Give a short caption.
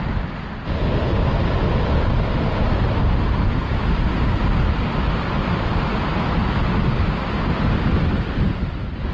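Gulf surf breaking and washing up a sandy beach, with strong wind buffeting the microphone; the sound shifts abruptly a few times.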